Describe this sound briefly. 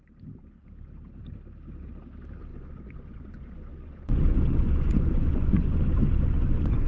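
Water churning and bubbling in a trout stocking truck's aerated tank, heard underwater as a muffled low rumble.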